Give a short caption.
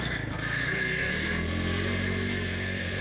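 Off-road motorcycle engines revving and running on a dirt trail.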